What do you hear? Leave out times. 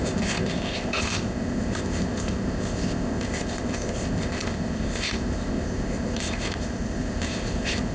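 Baseball trading cards being handled.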